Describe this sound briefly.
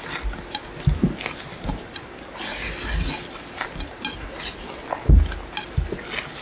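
Silicone spatula folding flour into thick whipped egg batter in a bowl.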